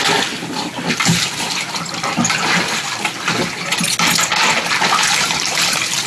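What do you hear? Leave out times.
Water splashing and dripping as a dog climbs out of the water up a boat's metal swim ladder, with a few short knocks.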